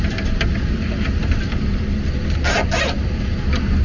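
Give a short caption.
Steady low hum of the heat pump's indoor air handler running.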